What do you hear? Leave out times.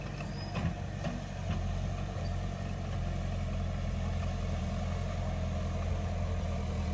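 Heavy diesel engine of earthmoving machinery running steadily.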